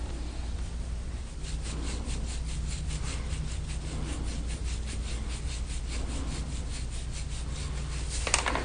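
Quick, evenly spaced scraping strokes of a handheld scraping tool rubbed over the skin of the neck, several a second, starting about one and a half seconds in, over a low steady hum.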